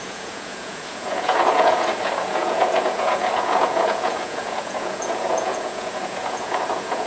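Plastic ball rolling and rattling around the track of a round cat scratcher toy, with many quick clicks. It starts about a second in and rises and falls until near the end.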